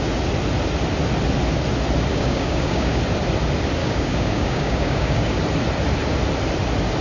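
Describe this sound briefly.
River water pouring over a stepped weir: a steady, even rush.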